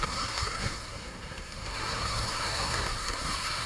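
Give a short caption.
Skis sliding and scraping on groomed snow.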